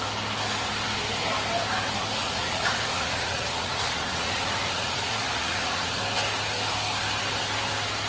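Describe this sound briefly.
Screw-type peanut oil press running, its machinery giving a steady low hum with a few faint ticks.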